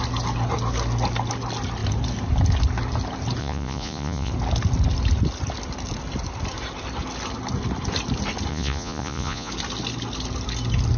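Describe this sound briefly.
Water from a garden hose trickling and splashing onto concrete, with a few short knocks of dogs eating dry kibble from a plastic pan.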